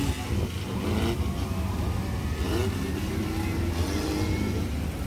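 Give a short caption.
Several off-road jeep engines running and revving together, their pitch rising and falling repeatedly over a steady low rumble.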